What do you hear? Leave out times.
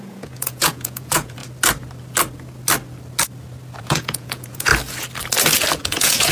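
Fingers pressing and squeezing slime, giving a string of sharp pops and clicks as trapped air bursts, irregular and sometimes in quick runs, over a low steady hum.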